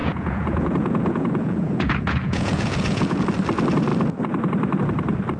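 Rapid machine-gun fire in long bursts over a steady low rumble of battle noise.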